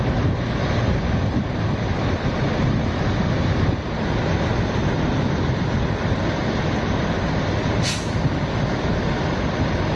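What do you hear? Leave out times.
Freightliner Cascadia semi truck's Detroit Diesel DD15 six-cylinder diesel running, a steady loud drone.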